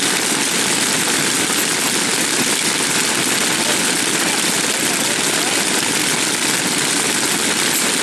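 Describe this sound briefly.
Many Dolmar 166 two-stroke chainsaws idling at once, blending into one steady, loud engine drone.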